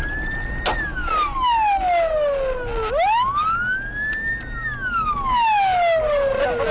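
Police car siren on a slow wail, rising over about two seconds and falling back, about two full cycles, with engine and road noise from the moving car underneath. A single sharp click cuts through about half a second in.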